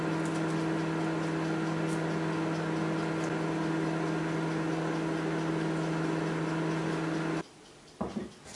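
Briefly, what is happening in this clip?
A microwave oven runs with a steady mains hum.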